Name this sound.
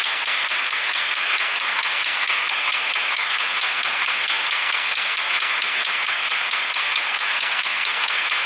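kitchen timer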